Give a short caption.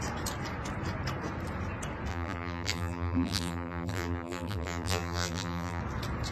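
Close-up eating sounds: irregular small clicks and smacks of chewing a mouthful of rice and stir-fried meat, with chopsticks tapping the ceramic bowl.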